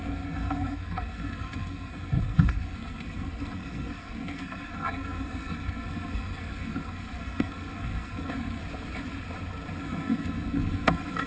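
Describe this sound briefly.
Sailing yacht under way close-hauled: wind buffeting the microphone over the rush of the bow wave and water along the hull, with a few louder thumps and gusts.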